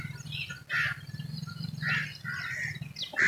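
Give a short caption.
Crows cawing faintly over and over: many short, harsh calls in quick succession, some in pairs and runs.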